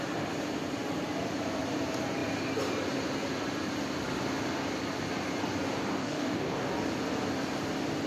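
Shopping-centre atrium ambience: a steady hum of building machinery and ventilation under a faint murmur of distant voices.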